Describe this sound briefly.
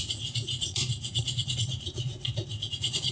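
A brush scrubbing a laptop motherboard with rapid, steady back-and-forth strokes, cleaning off liquid-damage corrosion, with a couple of sharper knocks.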